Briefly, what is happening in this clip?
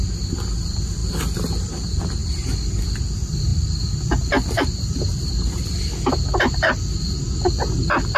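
Domestic hens clucking.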